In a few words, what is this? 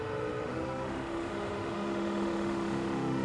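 UTV engine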